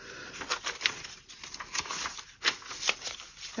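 Paper rustling as the pages of a handmade paper journal are flipped and a cut-out paper picture is handled, with scattered small ticks and crinkles.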